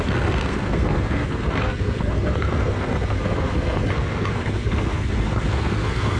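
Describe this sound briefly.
Steady wind rush buffeting the microphone of a motorcycle riding at speed, with vehicle and road noise underneath.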